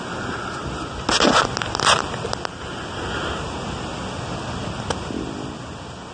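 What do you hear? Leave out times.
Handling noise from a handheld camera being moved in close.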